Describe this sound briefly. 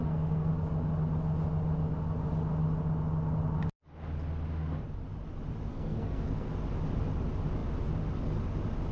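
Fishing boat's engine running steadily, heard from on board.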